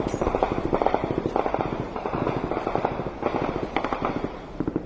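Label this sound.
gunfire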